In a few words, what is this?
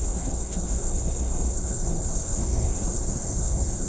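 crow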